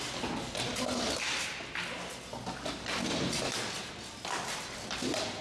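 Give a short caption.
Rattan swords striking shields and armour in armoured sparring.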